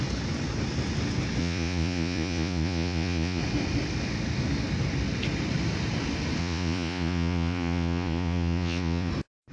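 Steady low rumble of road traffic, with a car driving through the junction. It cuts out for a moment near the end.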